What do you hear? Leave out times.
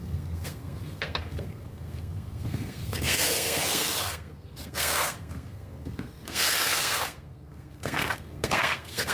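Water jet spraying onto a wet, soapy rug and the floor around it in repeated short hissing bursts, rinsing off the suds, over a low steady hum.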